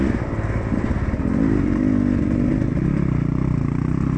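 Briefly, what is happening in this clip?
Dirt bike engine being ridden, its pitch rising and falling over and over with the throttle as the rider climbs and eases off.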